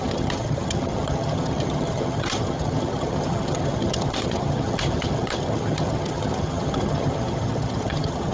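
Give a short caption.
Wood fire crackling in a fireplace, with irregular sharp pops over a steady soft hiss of rain.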